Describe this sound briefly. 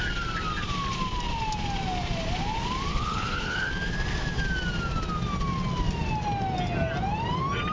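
Emergency-response truck's siren sounding a wail, heard from inside the cab over steady engine and road noise.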